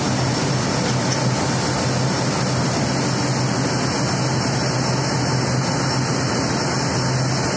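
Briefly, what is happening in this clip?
Steady low drone of a river passenger launch's engine under way, mixed with the rushing of churned water and wind.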